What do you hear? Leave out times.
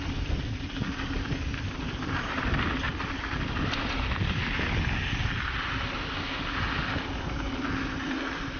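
Mountain bike riding down a dirt singletrack: tyre noise and rattle over the trail, with wind rumbling on a handlebar-mounted camera.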